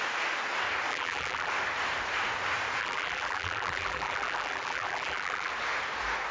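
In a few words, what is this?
applause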